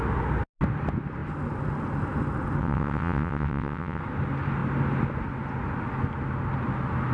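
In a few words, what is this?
jet aircraft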